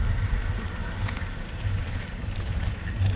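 Wind rumbling on the microphone of a camera riding a downhill mountain bike, over the crunch and rattle of tyres rolling on a rough gravel road, with scattered small clicks.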